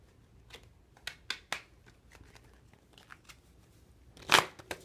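A deck of playing cards being shuffled by hand: a series of soft flicks and snaps, then two louder riffles near the end as the cards spill onto the tabletop.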